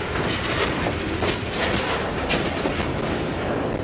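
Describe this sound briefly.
Freight cars of a Norfolk Southern train rolling steadily past, a continuous rumble and rattle with the wheels clicking over rail joints.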